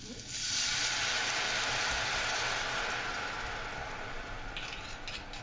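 White wine (Riesling) poured into a hot pot of onions sweating in butter, setting off a loud sizzling hiss about half a second in that carries on as the pan deglazes. A few sharp clicks near the end.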